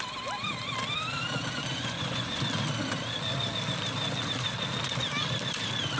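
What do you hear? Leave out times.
Battery-powered ride-on toy truck driving along a concrete sidewalk: a thin, slightly wavering whine from its electric motors and gearboxes over a steady rumble of plastic wheels rolling on the concrete.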